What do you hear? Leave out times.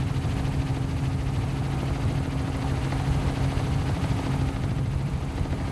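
Helicopter in flight: a steady, even drone with a low hum running through it.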